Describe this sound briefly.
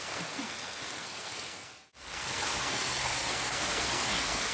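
Steady rushing of a spring-fed stream.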